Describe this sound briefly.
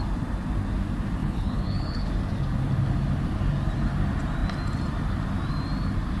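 Steady low rumble of road traffic, with about nine faint, short, high chirps that rise in pitch, scattered through from a small bird.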